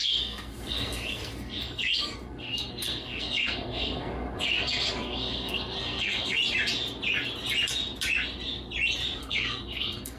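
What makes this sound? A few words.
cockatoo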